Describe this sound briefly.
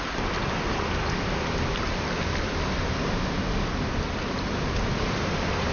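Steady rush of turbulent river water pouring out below a dam, with wind rumbling on the microphone.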